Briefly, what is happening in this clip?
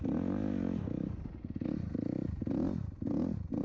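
Honda dirt bike engine heard close up from on board, revving up and falling back again and again as it is ridden. It is choppy.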